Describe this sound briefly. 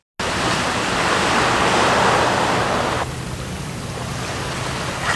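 Outdoor ambience of wind and river water, a steady rushing hiss.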